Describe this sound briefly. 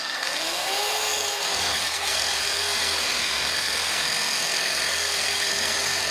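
Kreg plunge track saw switched on.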